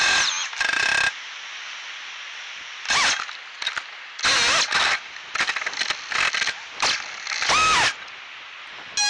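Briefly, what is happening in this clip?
Small toothpick-class FPV quadcopter's motors and propellers spinning up in short repeated bursts with whining pitch glides while the drone is caught in tree branches, the throttle punched and cut again and again.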